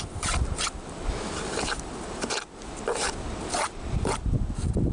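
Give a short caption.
A thin stick scraping and poking fresh snow out of a wooden beehive's entrance slot, in quick, irregular strokes that rub against the wooden hive body and landing board, clearing the entrance.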